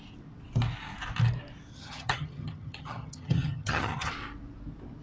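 Gloved hands handling the plastic head strap and frame of a DPVR VR headset: a series of short rustles, clicks and scrapes.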